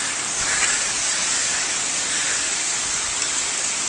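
Steady outdoor background hiss, even and without any distinct event.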